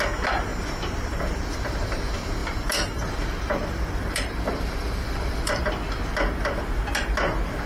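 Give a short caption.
Ratchet wrench clicking in short, irregular runs as a bolt is worked on the mower engine, with a few louder clicks or knocks of metal on metal.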